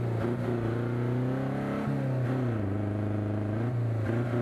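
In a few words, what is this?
car engine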